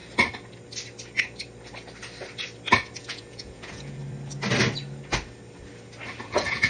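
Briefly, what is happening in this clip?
Eating balut close to the microphone: repeated sharp clicks and taps of a spoon against eggshell and a plate.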